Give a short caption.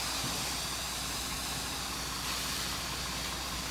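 Fire hose streams hissing steadily as they spray water onto burning brush.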